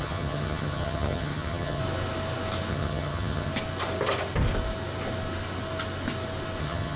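Heavy LG RESU16H Prime battery module being set down onto its stack: a few light clicks and knocks from its casing, then one heavy thump a little past halfway as it seats, and a couple more clicks after. A steady low hum runs underneath.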